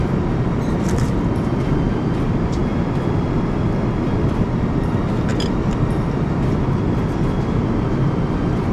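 Steady rumble and rush of airliner cabin noise inside an Airbus A350, from the engines and airflow in flight, with a few faint clicks.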